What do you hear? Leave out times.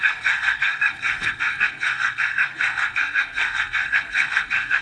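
Bachmann H2 Atlantic model locomotive's factory-fitted DCC sound decoder playing steady, evenly pulsing steam exhaust chuffs through its small onboard speaker, thin and without bass.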